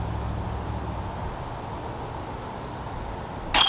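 Steady outdoor background noise, then near the end a sudden metallic clank as a putted disc strikes a metal disc golf basket, with a ringing note that carries on afterwards.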